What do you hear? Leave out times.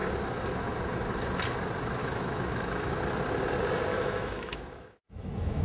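Car engine running on a street.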